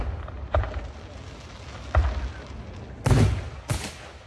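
Aerial firework shells bursting overhead: four sharp booms about a second apart, the one about three seconds in the loudest, each trailing off in a rumble, over the fading rumble of an earlier burst.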